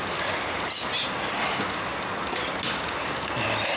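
Stunt scooter rolling on a concrete skatepark bowl over a steady background hiss, with a few light clicks and one sharp clack a little before three seconds in.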